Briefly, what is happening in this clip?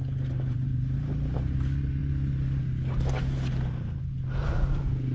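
Small dirt bike engine idling steadily, with irregular clacks and knocks over the hum.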